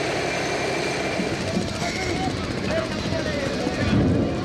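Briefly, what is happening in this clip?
A large stationary engine with a heavy flywheel running steadily, driving a belt-and-pulley winch.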